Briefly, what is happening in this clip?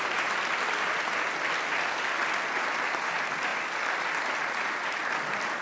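Audience applauding at the close of a speech. The applause breaks out all at once and holds steady.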